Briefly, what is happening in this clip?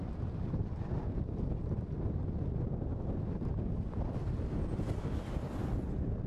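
Wind buffeting the microphone of a camera on a moving bike.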